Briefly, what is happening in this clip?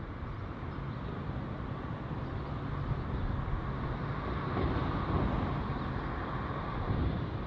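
Steady outdoor street ambience.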